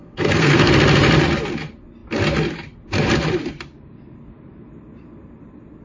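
Electric sewing machine stitching gold braid trim onto fabric in three runs: one of about a second and a half, then two short bursts, each a fast rattle of needle strokes.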